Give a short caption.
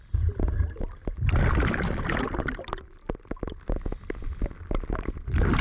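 Scuba diver breathing underwater through a regulator.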